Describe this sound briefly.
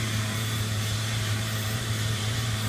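Hitachi-Seiki HG-400III horizontal machining center milling parts, its spindle and cutter running steadily through the cut with a constant low hum.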